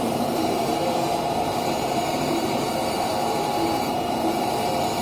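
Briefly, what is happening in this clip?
Bandsaw running steadily while a walnut board is fed through the blade, sawing it to shape: an even machine noise with a steady whine.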